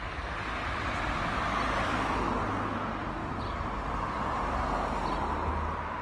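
A car driving past on the road, its tyre noise swelling and fading, with a low rumble underneath.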